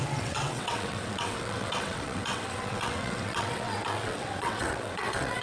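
Light, regular ticking, about two ticks a second, over a low steady hum.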